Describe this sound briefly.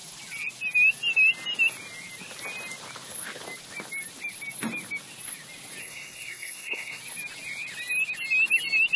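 Many young quail peeping and chirping all at once in a steady high chatter. Louder bunches of calls come through several times.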